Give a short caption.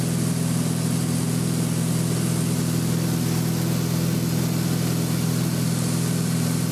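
Steady drone of a 1958 Cessna 172's Continental O-300 six-cylinder engine and propeller at constant cruise power, heard inside the cabin, with an even hiss of rushing air over it.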